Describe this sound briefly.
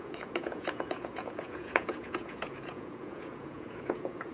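Metal spoon stirring oil and flour into a paste in a small steel bowl, scraping and clinking against the bowl in quick irregular ticks.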